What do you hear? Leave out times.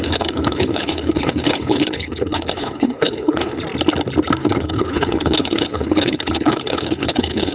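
Mountain bike rolling over a rough dirt track: a steady rumble of tyre and wind noise with frequent small rattles and knocks as the bike jolts over the ground.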